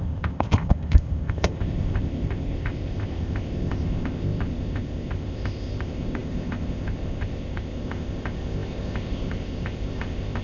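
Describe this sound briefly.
Semi-truck's diesel engine running at low speed with a steady low rumble, heard from inside the cab as the truck rolls along.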